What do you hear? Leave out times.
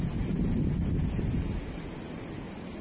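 Insects chirring in a steady high-pitched whine.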